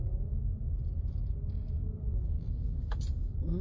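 Low, steady rumble of a car's engine and tyres heard from inside the cabin as the car rolls slowly, with a single sharp click about three seconds in.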